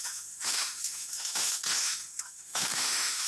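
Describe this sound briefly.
Machete hacking through brush and stems.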